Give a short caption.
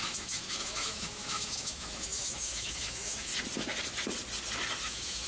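Compressed air hissing steadily from a blow-gun nozzle aimed into a freshly washed brake drum, blowing it dry.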